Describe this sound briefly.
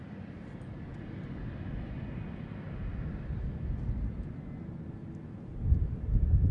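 Jet noise from an F-4EJ Kai Phantom's twin J79 turbojets, rising steadily as the jet rolls along the runway toward the microphone.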